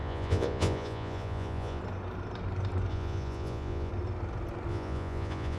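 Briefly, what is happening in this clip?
Steady low hum of street traffic.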